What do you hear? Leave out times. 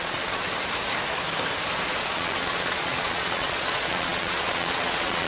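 Steady rain falling: a dense, even hiss of drops with faint individual drop ticks, gradually getting louder.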